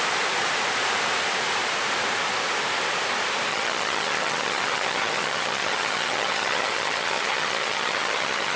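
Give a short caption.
Waterfall: a loud, steady, even rush of falling water.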